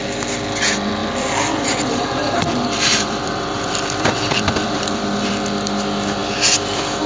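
Steady motor hum made of several tones, with a few short hisses and some faint clicks.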